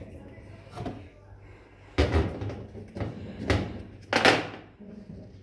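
Kitchen handling noises: a series of sharp knocks and clunks, five or six over a few seconds, the loudest a little past the middle.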